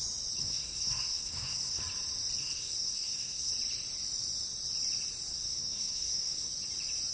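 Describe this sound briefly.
Steady, dense chorus of insects, a continuous high shrill that never lets up, with a few faint short chirps scattered through it.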